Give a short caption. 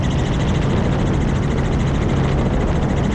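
Small helicopter in flight, heard from a camera mounted outside the cabin: a steady, loud rotor and engine noise with a constant low hum.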